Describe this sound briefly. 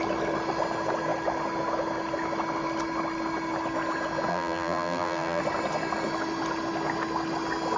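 Electric foot spa running: its motor hums steadily while air bubbles fizz and crackle through the soapy foot bath.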